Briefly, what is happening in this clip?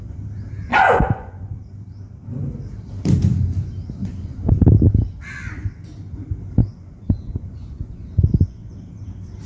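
Beagle puppy giving short play barks a few times, asking to be played with, among scattered knocks and thumps on a tiled floor.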